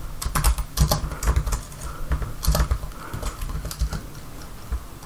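Typing on a computer keyboard: quick runs of keystrokes broken by brief pauses.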